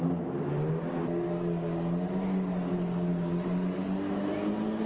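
Lamborghini supercar engine pulling away under acceleration in a road tunnel, its pitch climbing slowly and steadily, then easing slightly near the end.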